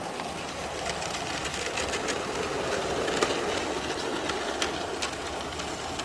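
Scale radio-controlled Su-35S model jet rolling out along the runway after landing. A steady rush swells as it passes, peaking about three and a half seconds in, then fades, with scattered light clicks.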